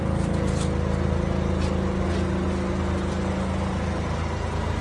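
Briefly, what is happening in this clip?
A vehicle engine idling steadily, its hum held at a few even low tones, with plastic bubble wrap rustling and crinkling as it is handled now and then.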